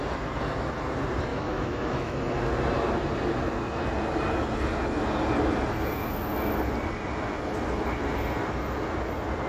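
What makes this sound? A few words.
traffic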